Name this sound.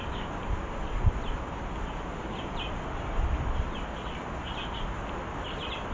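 songbird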